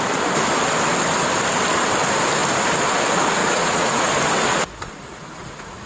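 Rushing mountain creek water, a loud steady rush that cuts off abruptly about four and a half seconds in, leaving quiet outdoor background with a few faint ticks.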